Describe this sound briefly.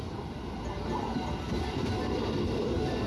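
JR West 221 series electric multiple unit rolling past at close range.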